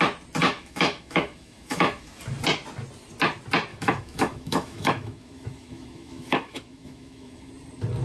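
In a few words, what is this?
knife chopping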